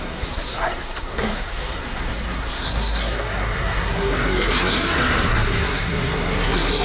Fumin Rd., Wanhua Dist., Taipei City - Walking in the traditional market
Walking in the traditional market, Traffic sound, Before the start of the business is in preparation